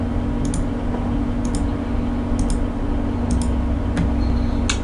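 Computer mouse button clicking, single sharp clicks about once a second, over a faint steady hum.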